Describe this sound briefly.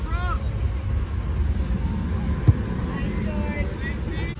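Wind rumbling on the microphone.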